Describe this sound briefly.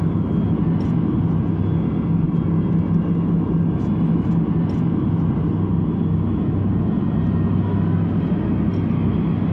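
Jet aircraft engines running on an airport apron: a steady rumble with a low hum.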